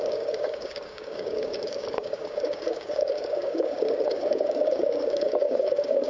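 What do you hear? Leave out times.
Muffled underwater sound picked up by a camera held below the surface while snorkeling.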